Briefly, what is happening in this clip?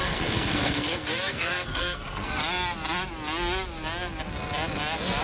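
Motocross motorcycle engines revving on a dirt track, their pitch rising and falling over and over as the riders work the throttle through the jumps and turns.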